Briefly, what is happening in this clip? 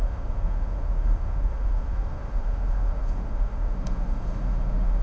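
Interior road and engine noise of a Nissan sedan being driven.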